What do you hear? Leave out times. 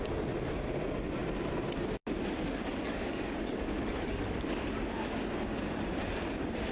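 Train running on the rails, heard from inside the car as a steady, loud rumble of wheels and car body.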